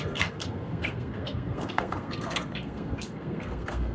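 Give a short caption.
Footsteps crunching over rubble and broken debris on a concrete floor, an irregular run of short crackling clicks.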